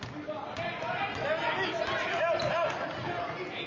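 Basketball dribbled on a hardwood gym floor, sharp bounces about every half second in the first couple of seconds, with voices of spectators and players filling the hall and loudest about halfway through.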